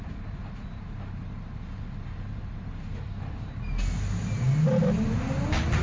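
City bus with a ZF Ecomat 4HP automatic gearbox, running low as it comes down through the gears. About three and a half seconds in, the engine pulls away hard in first gear on the torque converter, and the gearbox's whine climbs steadily in pitch.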